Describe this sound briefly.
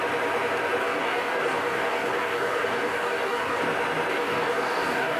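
EMCO V13 metal lathe running under power while single-point cutting a 1 mm pitch thread: a steady whine from the motor and gear train, with a faint high squeal that comes and goes a few times.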